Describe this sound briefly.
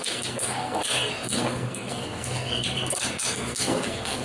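Close-up eating sounds of two people eating rice and chicken curry by hand: chewing and wet lip smacks, with many short irregular clicks and fingers working the rice on the plates.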